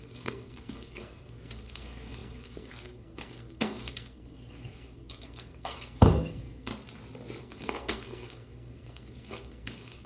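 Fluffy, air-bubbled slime being stretched, squeezed and tossed between the hands, giving irregular squishing and crackling. Two sharp impacts stand out, about three and a half and five and a half seconds in, the second the loudest.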